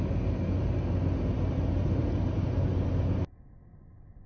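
Road and wind noise of a moving car, a loud steady rush over a low engine-and-tyre rumble. It cuts off abruptly about three seconds in, leaving a quieter, muffled low rumble.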